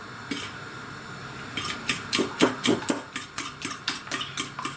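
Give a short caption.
A fork beating raw eggs in a ceramic bowl: two single clicks.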